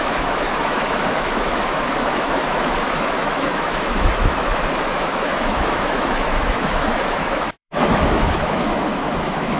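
Shallow rocky creek running over stones in riffles: a steady rush of water. It cuts out for an instant just before eight seconds in.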